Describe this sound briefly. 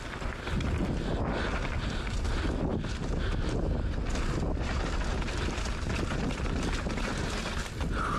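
Downhill mountain bike descending a dirt trail: steady wind rush over the microphone, with frequent short knocks and rattles from the bike over bumps.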